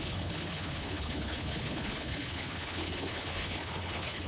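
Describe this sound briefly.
Steady machinery noise of a CNC machining workshop, a constant hiss over a low hum.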